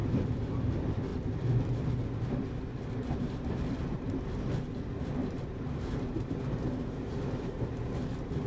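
Class 122 single-car diesel railcar running at about 20 mph, heard from inside the driver's cab: a steady low drone of the underfloor diesel and wheels on the rails, with a few faint clicks.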